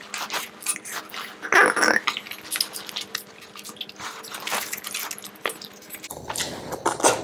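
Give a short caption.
A person eating chicken curry and rice by hand: irregular chewing and biting with crunching bites.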